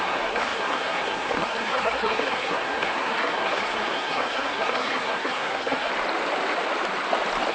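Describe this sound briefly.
Small mountain creek's running water, a steady rush.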